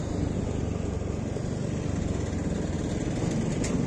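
TVS NTorq scooter running at low speed in town traffic, slowing down; its small engine and the road noise make an even rumble. A voice calling out ends just at the start.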